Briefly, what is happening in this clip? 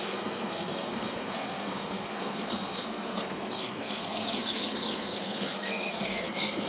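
A chorus of many small birds chirping and calling together, with a few clear whistled notes among the chirps.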